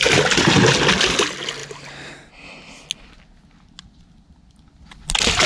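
A hooked fish thrashing and splashing at the water's surface beside the boat, in two loud bursts: one from about a third of half a second in lasting under two seconds, and another starting near the end. A single sharp click sounds in the quieter stretch between them.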